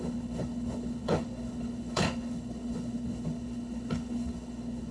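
Steel gangable electrical switch boxes clicking as they are hooked together by hand: a few sharp metal clicks, the loudest about two seconds in, over a low steady hum.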